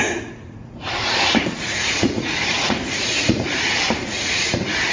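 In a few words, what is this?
air pump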